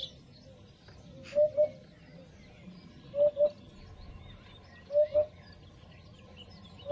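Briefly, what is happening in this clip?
Hoopoe calling.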